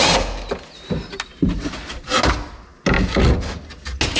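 Plywood panel being knocked and scraped into place over a coop's door opening: several separate wooden thunks and scrapes.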